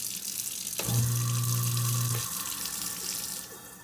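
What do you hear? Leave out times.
Kitchen faucet running into a stainless steel sink.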